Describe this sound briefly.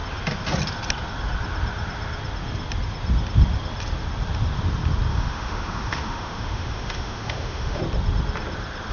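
A road vehicle passing.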